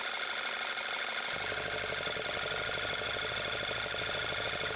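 2009 Volkswagen Passat CC petrol engine idling steadily with its oil filler cap off, drawing unmetered air into the crankcase and running lean. A low rumble joins the engine sound about one and a half seconds in.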